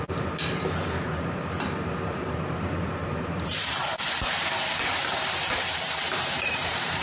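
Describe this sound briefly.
Whole cloves and cardamom frying gently in hot ghee in a stainless steel pan, with a few small clicks.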